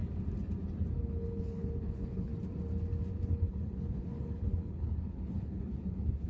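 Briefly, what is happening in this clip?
Airbus A321 cabin noise as the airliner rolls along the ground after landing: a steady low rumble from the engines and wheels.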